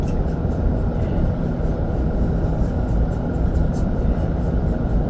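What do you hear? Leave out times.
A hand rubbing and kneading a dog's fur in a massage: soft, steady rubbing with many faint little clicks.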